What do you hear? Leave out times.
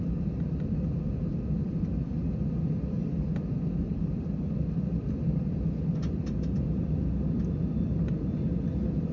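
Airbus A320's jet engines at idle, heard inside the cabin as a steady low rumble while the plane taxis and holds before takeoff.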